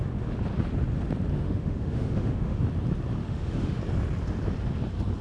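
Wind rushing over the microphone of a camera mounted on a moving vehicle, a steady low rush mixed with the vehicle's road noise.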